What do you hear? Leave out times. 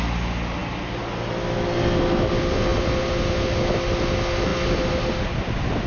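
Vintage window air conditioner running: a steady low compressor hum under the rush of the fan.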